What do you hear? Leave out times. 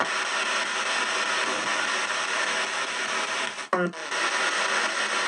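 Ghost box (spirit box) radio sweeping through stations.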